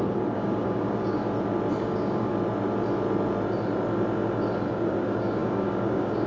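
Steady background hum with faint short high chirps about once a second and a brief hiss about one and a half seconds in.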